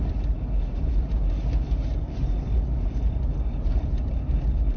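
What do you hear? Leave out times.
Steady low rumble inside a moving car's cabin: engine and tyre noise while driving on a rough, patched road.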